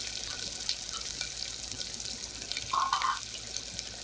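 Chopped onions and green chillies frying in hot oil with mustard seeds for a tempering: a steady sizzle with fine crackles. A short faint tone comes about three seconds in.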